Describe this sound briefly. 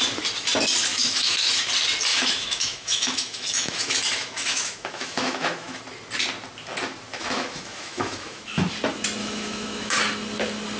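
Small plastic Lego pieces clattering and clicking as they are gathered up from a rug.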